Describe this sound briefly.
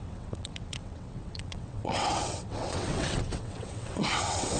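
Wind gusting against a tarp draped over a canvas tent.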